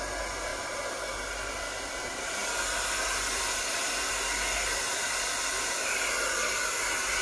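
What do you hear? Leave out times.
Handheld hair dryer blowing steadily, drying a kitten's fur.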